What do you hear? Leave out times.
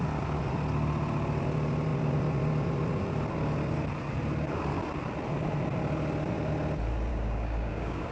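Fishing boat's engine running under way, with water rushing along the hull.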